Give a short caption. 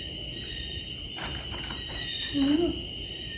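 A steady, high chorus of night insects such as crickets chirping.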